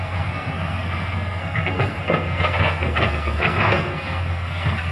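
Komatsu hydraulic excavator's diesel engine running steadily during land clearing, with irregular cracks and knocks as its bucket works through felled trees and brush.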